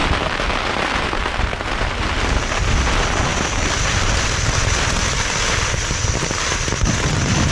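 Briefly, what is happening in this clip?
Rain pattering on a thin, light Dyneema (DCF) tarp, a dense, even spatter of drops, with a low wind rumble underneath.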